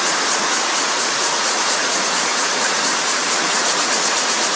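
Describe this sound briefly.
Shallow rocky stream running over pebbles: a steady, even rush of water.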